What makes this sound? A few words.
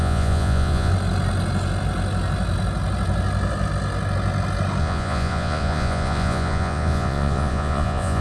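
diesel engine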